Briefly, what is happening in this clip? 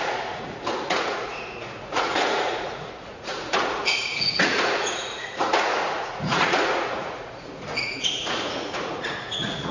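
Squash rally.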